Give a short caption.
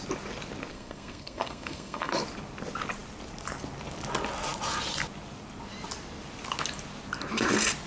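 Eating tiramisu French toast up close: a wooden fork clicks and scrapes on a wooden cutting board as it cuts through the soft, cream-soaked toast, with bites and chewing. Sharp clicks come throughout.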